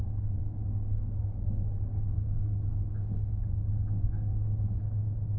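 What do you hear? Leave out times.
KiHa 48 500-series diesel railcar running: a steady low diesel engine hum and rumble at an even pitch, with a few faint scattered clicks.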